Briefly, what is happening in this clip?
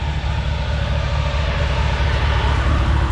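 GMC Yukon's V8 engine running as the SUV crawls off-road toward the listener, its low rumble growing steadily louder.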